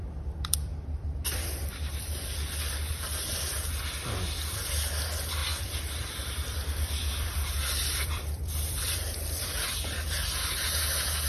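Water spraying from a garden hose nozzle onto a dog's coat and a wooden deck: a steady hiss that starts about one and a half seconds in and stops near the end.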